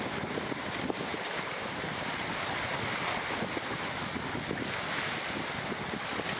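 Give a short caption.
Water rushing and spraying off a Hurricane 5.9 beach catamaran's hull as it sails fast, with wind buffeting the microphone in uneven gusts.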